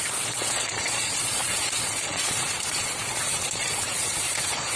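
Pan of food sizzling faintly over a wood campfire, with a few small clicks.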